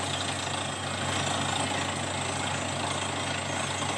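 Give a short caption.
Truck-mounted borewell drilling rig running steadily and loudly, its engine and compressor droning while air drives the drill. Water and rock cuttings rush and spray out of the bore head, a sign that the bore has struck water.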